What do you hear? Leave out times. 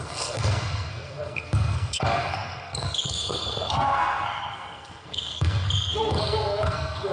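A basketball being dribbled and bouncing on a hard court in repeated thuds, with players' voices calling out over it.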